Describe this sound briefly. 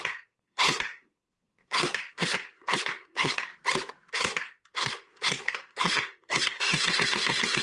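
SplatRBall SRB375 electric gel blaster firing at a target.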